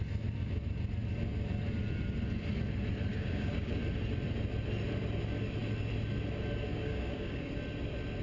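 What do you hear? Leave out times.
Freight train rolling past: a steady low rumble of wheels on the rails.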